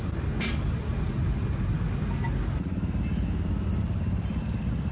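Steady low rumble of street traffic and engine noise, with one sharp click about half a second in.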